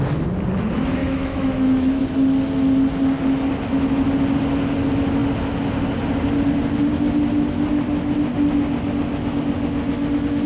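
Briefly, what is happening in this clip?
Motors and propellers of a 9-inch FPV quadcopter droning with a steady whine.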